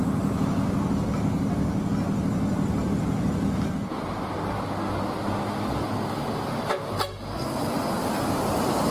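Large intercity coach buses on the road, engine running with a horn sounding. The sound breaks off briefly about six and a half seconds in, then picks up again.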